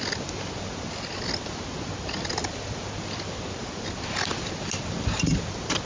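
Scissors cutting cotton fabric, quiet at first, then a few short, sharp snips in the last second and a half.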